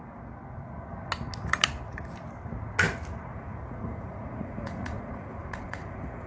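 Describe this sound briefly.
Sharp clicks of a long-nosed butane utility lighter being worked to light an aluminium-can alcohol stove.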